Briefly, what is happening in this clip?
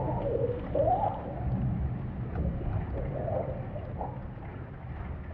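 Sound-designed dinosaur call: a low, wavering moan gliding up and down in pitch over a low rumble, fading steadily away.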